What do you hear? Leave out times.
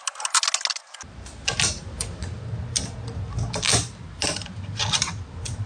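Metal parts of a Onefinity Woodworker CNC knocking and clicking as it is assembled.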